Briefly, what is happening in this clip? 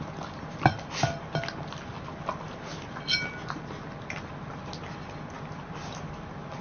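Two Welsh corgis licking crumbs off plates, with scattered small clicks and clinks as the plates shift and knock on the floor.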